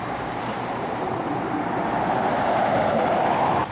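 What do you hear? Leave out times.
Road traffic.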